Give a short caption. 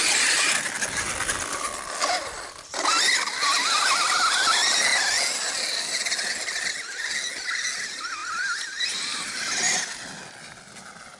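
Traxxas Summit RC truck's brushless motor and drivetrain whining as it is driven hard across sand. The high whine rises and falls with the throttle and drops away briefly several times.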